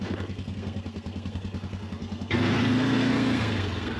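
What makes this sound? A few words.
vehicle engine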